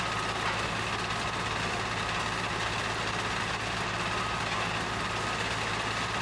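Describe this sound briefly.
Heavy engine running steadily at constant speed, a continuous low hum that does not change.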